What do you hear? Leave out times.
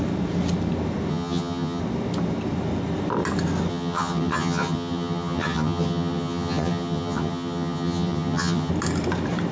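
Metal fork and spoon clinking and scraping on a plate as noodles are scooped up.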